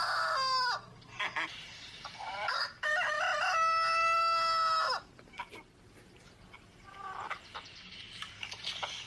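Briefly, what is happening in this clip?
Rooster crowing played through a phone's speaker.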